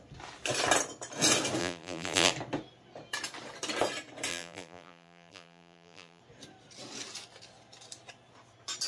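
Hard hand tools clattering and knocking against each other and the bench as they are rummaged through and picked up, busiest in the first half, then a few scattered knocks.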